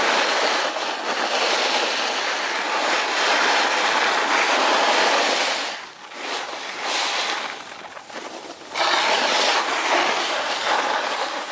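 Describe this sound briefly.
Snowboard riding down a groomed piste: the board's edge scraping and sliding over packed snow in a hiss that swells and fades with the turns.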